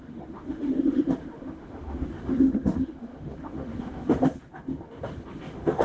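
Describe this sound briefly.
Passenger train running along the track, heard from the rear vestibule: a steady rumble from the wheels and running gear.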